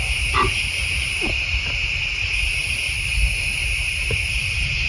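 Crickets and other insects trilling in a steady, high-pitched chorus, with one brief, sharper sound about half a second in.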